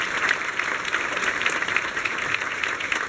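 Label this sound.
applause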